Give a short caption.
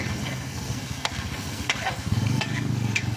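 Food sizzling on a large tawa griddle while a metal spatula scrapes and clatters against the hot plate.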